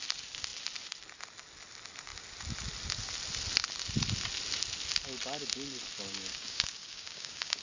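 Masala-coated catfish steaks sizzling on a cast-iron griddle over a wood fire: a steady frying hiss with frequent sharp crackling pops.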